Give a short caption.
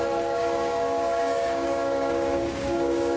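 Diesel locomotive's multi-chime air horn blowing long blasts for a grade crossing.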